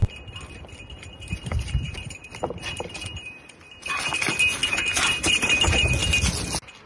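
A mountain bike lands from a jump with one sharp thud, then tyres roll and rattle over a rocky trail for a few seconds before the sound cuts off suddenly. A steady high ringing tone runs underneath.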